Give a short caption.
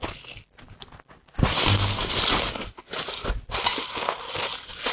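Bubble-wrap packaging being cut open with scissors and pulled off by hand.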